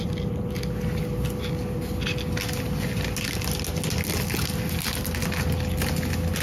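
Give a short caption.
A cat crunching dry kibble mixed with dried sardines from a ceramic dish.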